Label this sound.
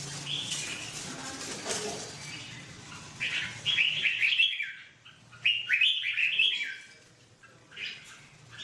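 bulbul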